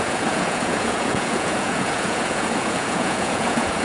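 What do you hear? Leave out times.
A small stream running steadily, a constant even rush and splash of flowing water.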